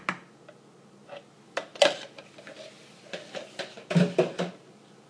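Scattered knocks and light clatter of a plastic jug and a stick blender being handled and set down on a countertop, with a louder knock about two seconds in and a quick cluster of knocks around four seconds.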